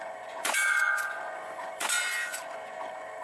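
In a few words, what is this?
gunshot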